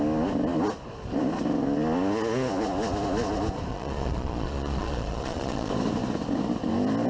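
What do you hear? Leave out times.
Dirt bike engine heard from the rider's helmet, revving up and falling back over and over as it accelerates and backs off on a dirt trail.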